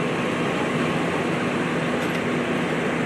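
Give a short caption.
A running engine drones steadily at constant speed, with a steady low hum and no change in pitch, the kind of noise fire apparatus make while working on scene.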